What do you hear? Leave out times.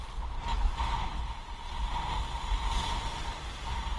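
Windsurf rig sailing fast through a rough, choppy sea in strong wind: wind buffeting the action camera's microphone over the rush of water under the board.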